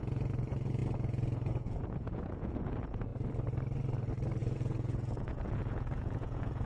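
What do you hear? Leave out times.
Quad bike (ATV) engine running while riding over sand.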